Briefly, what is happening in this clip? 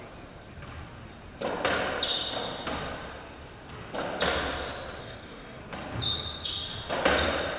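Racketball rally.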